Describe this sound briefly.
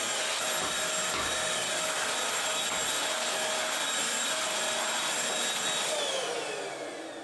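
Vacuum cleaner running steadily with a few knocks.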